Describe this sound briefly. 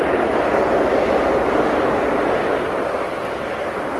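Freight train wagons rolling past.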